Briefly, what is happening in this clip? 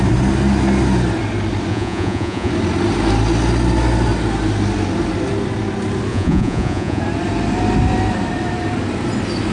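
Forklift engine running and revving up and down as the truck drives and clamps cotton bales, with occasional knocks.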